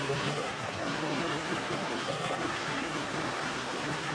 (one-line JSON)
{"title": "磺港溪, Taipei City, Taiwan - Hot spring water sound", "date": "2012-11-09 06:09:00", "latitude": "25.14", "longitude": "121.52", "altitude": "151", "timezone": "Asia/Taipei"}